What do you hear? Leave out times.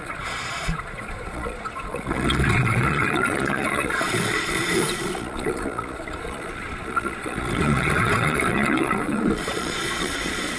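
Open-circuit scuba diver breathing on a regulator, heard through an underwater camera housing.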